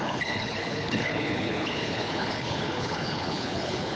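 Spectators in an indoor hall, many voices shouting and chattering at once in a steady din, echoing off the walls.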